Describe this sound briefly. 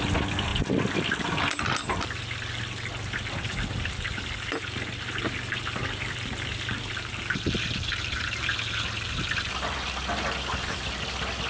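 A large metal ladle scooping boiled rice out of an aluminium cooking pot, with scraping and rustling and a few sharp clinks of metal on metal.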